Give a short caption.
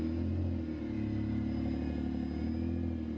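Smart Fortwo's 1-litre three-cylinder engine running just after a cold start, heard through a newly fitted Solo Performance aftermarket exhaust with a little rumble to it. The note holds steady.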